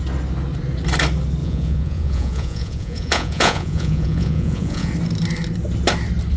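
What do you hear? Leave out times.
Sharp metallic clinks and knocks of hand tools and parts being handled during truck wheel work, about six in all, over a steady low hum.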